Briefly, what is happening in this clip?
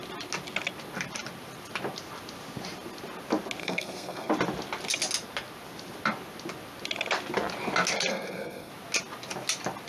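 Ratcheting wrench on a socket extension clicking in short runs of rapid clicks, with scattered metal clinks, as the two-stroke engine's crankcase bolts are tightened to torque in a crisscross pattern.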